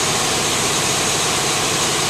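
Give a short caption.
Risense double-arm touchless car wash machine running: a steady pump-and-motor hum under the hiss of high-pressure water spray hitting the car.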